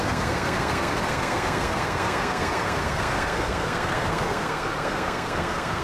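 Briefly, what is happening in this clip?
Motorcycle riding at speed on a wet road: a steady rush of wind over the camera's microphone, with the engine's low hum underneath.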